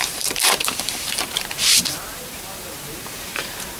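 Foil Pokémon booster-pack wrapper crinkling and rustling as the freshly torn pack is pulled apart and the cards are slid out. It comes in a few short bursts in the first two seconds, the loudest a little over half a second in, then dies down.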